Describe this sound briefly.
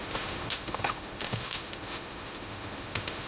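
Small wood campfire crackling, with irregular sharp snaps scattered throughout, a few much louder than the rest.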